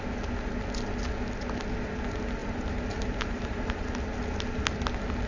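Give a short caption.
Lop-eared rabbits chewing dry hay: a quick, crisp crunching made of many scattered sharp clicks, over a faint steady low hum.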